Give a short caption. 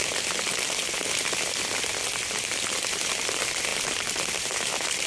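Steady rain falling on a surface: an even hiss with many individual drops ticking through it.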